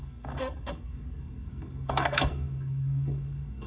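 An electric cupping massager being handled and pressed into the moulded plastic tray of its box, giving a few short plastic scrapes and clicks, with a cluster of them around two seconds in, over a steady low hum.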